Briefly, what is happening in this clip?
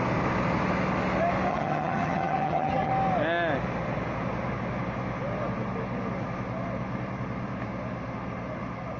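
Tractor diesel engines running under load as they haul a loaded trailer through deep mud, a loud steady drone.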